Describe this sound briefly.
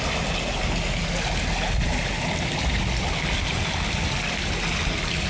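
Steady rush of running water.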